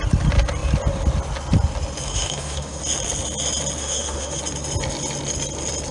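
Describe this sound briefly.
A 16mm-scale model train running over garden railway track.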